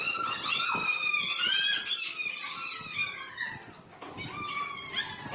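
Children's high-pitched yelling and squealing, several voices overlapping, inside a stone tunnel.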